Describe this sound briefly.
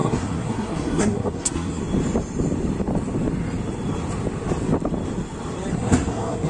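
Passenger train running through a station, heard at an open coach door: a steady rumble of wheels on rails with irregular clattering and knocking from the wheels and coach.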